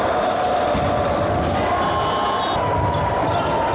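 Reverberant din of a large multi-court gym hall during volleyball play, with sharp smacks of volleyballs being hit or landing on the hardwood scattered through it.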